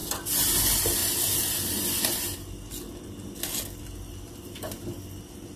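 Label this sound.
sizzling chicken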